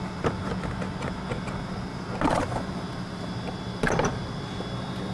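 The stock plastic airbox of a Ram 6.7L Cummins being handled and worked loose in the engine bay. Light plastic clicks, then two louder clunks: one about halfway through and one near the end.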